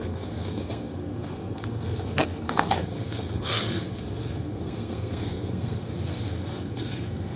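Plastic bubble wrap being handled and lifted out of a box: a few sharp crinkling crackles about two and a half to three seconds in, then a short rustle about a second later, with faint handling noise otherwise.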